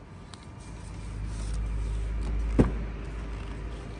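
Low rumble of a handheld camera being moved, swelling for a couple of seconds, with one sharp thump about three seconds in.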